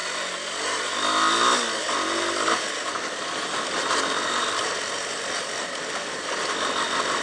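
Hartford VR150's 150cc single-cylinder air-cooled engine running faintly while riding over a rough gravel track, its pitch rising as it revs up between about a half and two and a half seconds in, with rattling from the bike and stones.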